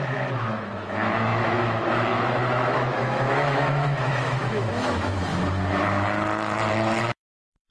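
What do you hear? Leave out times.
Renault Clio rally car engines running hard as they pass on a tarmac stage. The engine note holds fairly steady.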